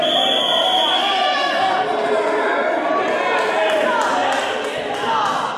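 Gym scoreboard buzzer sounding once, a steady high tone for about a second, as the wrestling period clock runs out, over spectators shouting and cheering.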